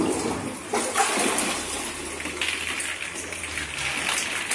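Ice-cold water splashing and running off a body in several swells as a man climbs out of a chest freezer filled with water for an ice bath.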